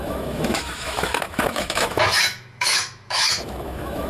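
Skateboard clacking and knocking on concrete: several sharp clicks about a second in, then a couple of short hissing rushes near the middle.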